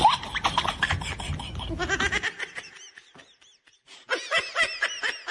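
Laughter: rapid bursts of laughing over a noisy background that thin out about two seconds in. After a short lull comes a quick run of high snickers, about five a second.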